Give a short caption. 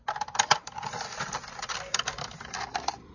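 Hard plastic clicking: a green PCGS slab storage box being opened, with a few sharp clicks.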